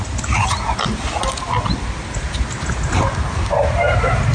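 Two chow chows, an adult and a puppy, play-fighting: short, faint dog vocal sounds in scattered bursts, busiest about half a second in and again in the second half.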